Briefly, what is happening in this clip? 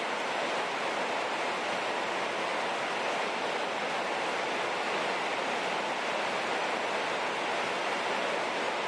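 Heavy rain falling steadily, an even rushing noise with no breaks.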